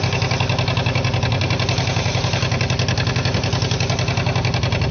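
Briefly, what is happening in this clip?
Boat's engine running steadily with a low, even hum, over a steady hiss of water along the hull.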